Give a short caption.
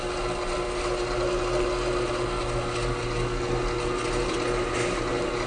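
Rotary floor buffer running steadily, its 60-grit sanding screen abrading a cured epoxy floor to knock down bubbles: an even motor hum with no break.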